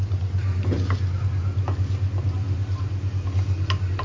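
Wooden spatula stirring spice-coated chicken pieces in a clay pot, with scattered short scrapes and knocks against the pot as the masala is fried. A steady low hum runs under it.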